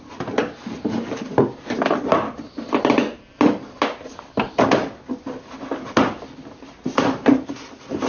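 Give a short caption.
Plastic wheel-arch liner being flexed and worked out from under a car's front wheel arch by hand: irregular knocks and scrapes of plastic against the arch.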